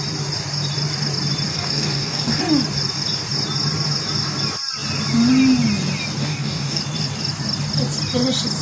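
Steady high-pitched chirring of insects, breaking off for a moment about four and a half seconds in.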